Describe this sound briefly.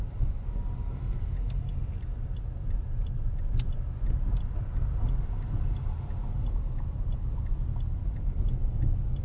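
Car driving at moderate speed: a steady, deep rumble of engine and road noise picked up by a car-mounted camera, with a few faint sharp clicks along the way.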